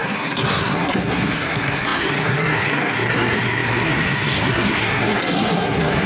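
A tractor's engine running under load as a heavy tractor trolley's wheels roll up onto a lowbed trailer's wooden plank deck, with a few sharp cracks and creaks from the planks.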